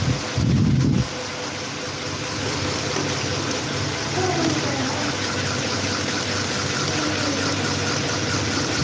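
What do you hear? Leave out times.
Several electric pedestal and desk fans running at once: a steady rush of air over a constant motor hum.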